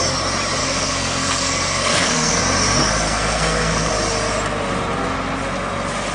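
Volvo wheel loader's diesel engine running steadily as the loader raises and tips its bucket over a truck trailer.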